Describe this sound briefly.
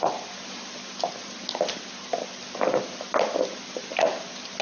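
A golden retriever chewing on a bone.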